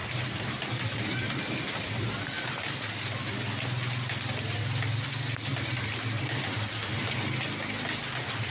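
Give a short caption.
Torrential rain pouring down.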